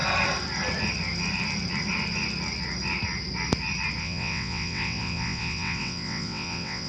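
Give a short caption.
A dense chorus of frogs croaking, many rapid pulsed calls overlapping, over a steady high trill of crickets.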